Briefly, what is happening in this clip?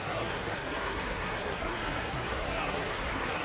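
A fast-flowing river rushing around a wildebeest herd crossing it, making an even, steady wash of water noise.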